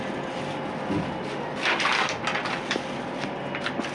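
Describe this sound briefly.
Kitchen storage containers and packets being handled.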